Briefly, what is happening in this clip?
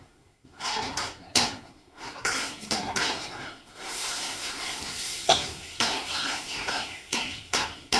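A metal ladle scraping and clinking against a metal kadai as thick atta halwa is stirred.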